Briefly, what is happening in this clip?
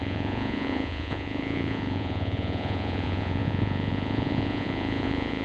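Motorcycle engine running steadily while it is ridden along the road.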